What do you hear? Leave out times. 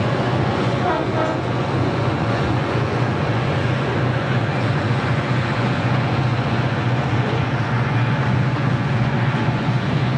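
EMD diesel locomotives pulling a coal train past at close range, their engines giving a loud, steady drone.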